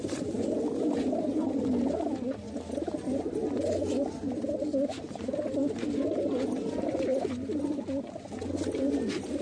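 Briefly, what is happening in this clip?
Domestic pigeons cooing continuously, several low coos overlapping without a break.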